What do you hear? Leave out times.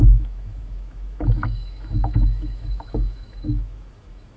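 Water slapping and sloshing against the hull of a Perception Pilot 12.0 kayak at sea.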